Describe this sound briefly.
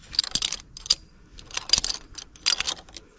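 Metal via ferrata gear.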